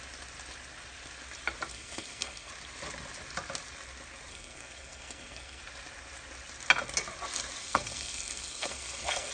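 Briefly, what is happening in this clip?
Fish fillets sizzling in hot oil in a nonstick frying pan, with a metal slotted spatula scraping and clicking against the pan as pieces are turned and lifted out.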